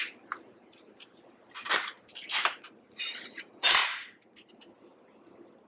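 Short scraping and clattering sounds from a box cutter and a metal speed square being worked on a cutting board, with a sharper knock about three and a half seconds in.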